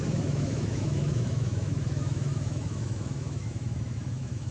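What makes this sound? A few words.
vehicle engine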